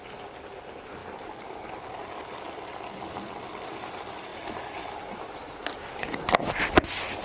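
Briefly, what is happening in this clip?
Paneer gravy bubbling steadily at a simmer in a metal kadai.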